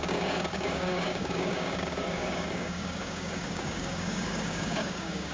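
Jeep Wrangler YJ's engine running steadily at low revs.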